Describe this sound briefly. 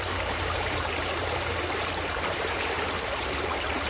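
Shallow stream running over rocks, a steady rush and splash of water spilling in small cascades around a boulder.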